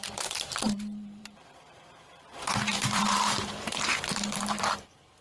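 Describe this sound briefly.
Car tyre rolling over small plastic objects and crushing them.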